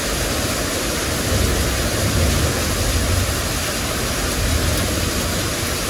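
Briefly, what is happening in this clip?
Heavy rain pouring steadily in a thunderstorm: a dense, even hiss.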